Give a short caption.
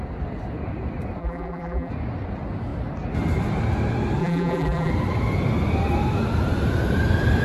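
Electric train running.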